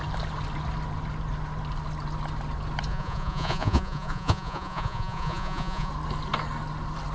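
Steady low rumble of a small boat on open water, with a faint steady whine above it and one sharp knock about three and a half seconds in.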